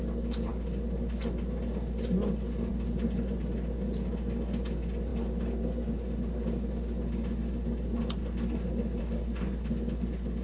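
Steady hum of a room air conditioner, which runs noisily, with scattered small clicks and smacks of chewing and of fingers picking at food.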